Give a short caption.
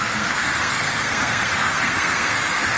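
River water flowing steadily over a low rock weir and around stones, an even, unbroken hiss of running water.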